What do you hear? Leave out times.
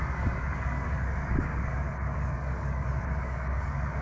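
Dhiman combine harvester running while it harvests, a steady low engine and threshing-machinery drone.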